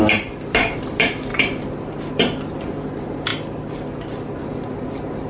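Spoon and fork clicking against a plastic sauce cup and a plate: several short, sharp taps in the first two and a half seconds and one more after that, over a faint steady hum.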